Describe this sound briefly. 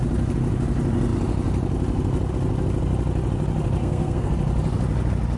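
Yamaha MT-09 motorcycle's inline-three engine running at a steady pitch while riding, with wind rush over it.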